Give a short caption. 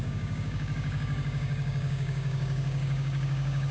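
Freshly swapped JDM EJ205 turbocharged 2.0 L flat-four (boxer) engine idling steadily in a Subaru WRX, with an even, rapid pulse.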